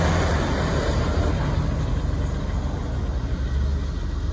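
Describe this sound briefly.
Volvo A40D articulated dump truck's six-cylinder diesel engine running steadily.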